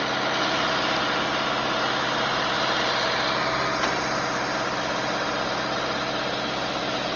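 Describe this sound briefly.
A 2009 Jarraff 75 ft 4WD tree trimmer's diesel engine running steadily as the boom is lowered, with a few brief clicks.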